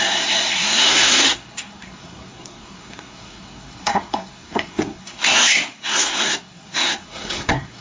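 Ryobi cordless drill with an 8mm socket bit, running for about two seconds with its whine rising in pitch, then in several shorter bursts in the second half, backing screws out of a caravan's underside.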